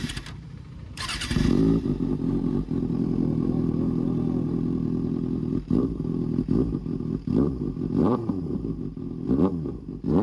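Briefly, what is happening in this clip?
Kawasaki ZX-6R inline-four running through an IXIL slip-on exhaust with its dB killer removed.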